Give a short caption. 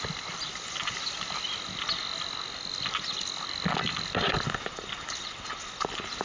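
Irregular clopping steps on a hard surface.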